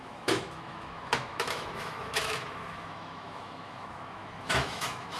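A scatter of sharp metallic clatters and knocks as the pastry tray of soufflé moulds is handled and put into the oven, loudest about half a second in and near the end.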